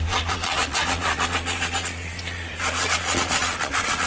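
Steel wool scrubbing the inside of a steel smoker firebox through soapy water in quick back-and-forth strokes, with a short pause about two seconds in. The scrubbing strips the factory grease down to bare metal before seasoning.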